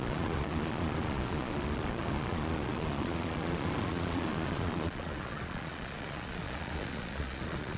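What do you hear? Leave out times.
Caspian Sea surf washing on the shore: a steady rush of noise with a fluctuating low rumble.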